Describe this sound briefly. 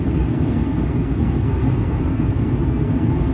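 Steady rushing airflow of a laboratory fume hood's ventilation, with a faint low hum beneath it.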